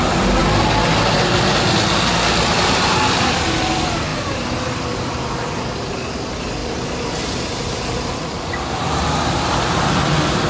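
City bus pulling away from the stop, its engine revving up as it accelerates off, loudest about one and a half seconds in and then fading into the distance. About nine and a half seconds in, another vehicle passes on the wet road.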